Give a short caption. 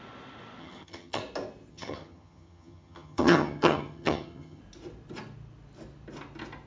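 Wooden boards and the metal clamp bars of a dovetail jig being handled: scattered wooden knocks and clunks.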